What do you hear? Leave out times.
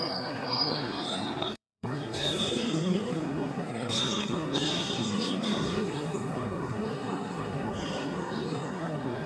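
Many short, quick bird chirps over a steady city background noise.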